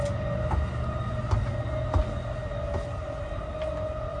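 Steady electrical hum and low rumble of the Sunrise Seto's 285-series sleeper carriage standing at the platform, with a held whine-like tone and no running or rail noise. A few light knocks sound about once a second, the loudest about two seconds in.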